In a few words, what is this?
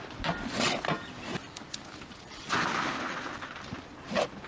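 shovel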